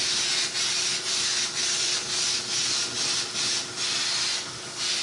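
Siphon-feed compressed-air spray gun spraying finish onto wood, a loud hiss in short repeated bursts, about two or three a second, as the trigger is worked on each pass.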